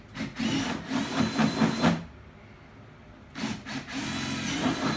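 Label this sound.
power drill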